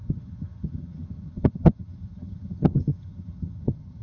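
Handling noise from a camera carried by someone walking: a low rumble on the microphone with irregular dull thumps, the loudest coming in close pairs about halfway through and a little later, and one more near the end.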